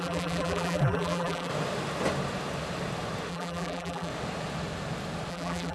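OBS Chevrolet pickup's engine idling steadily, with a short knock about two seconds in.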